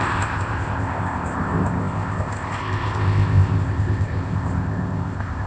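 Motor oil pouring from a plastic jug through a funnel into an engine's oil filler, over a steady low hum.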